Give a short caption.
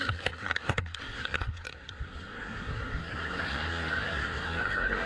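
A Kawasaki motocross bike's engine heard from onboard, running hard at high revs and falling away briefly several times as the throttle closes for corners, with wind on the microphone and knocks from the rough track.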